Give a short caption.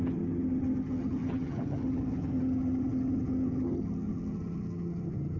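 Pit bike's single-cylinder four-stroke engine running under way.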